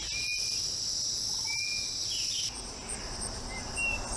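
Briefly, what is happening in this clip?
Forest ambience: birds chirping in short calls over a steady high buzz of insects, with a low rumble underneath.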